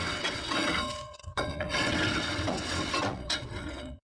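Metal spatula scraping across a flat iron griddle (tawa) as toasted bread omelette is lifted off it, with several sharp metallic clinks along the way.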